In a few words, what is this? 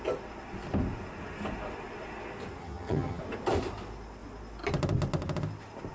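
winch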